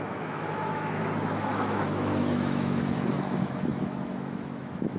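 A motor vehicle's engine running as it passes, growing louder toward the middle and then easing off. Near the end, wind gusts buffet the microphone.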